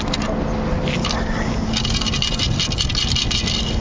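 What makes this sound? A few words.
sand scoop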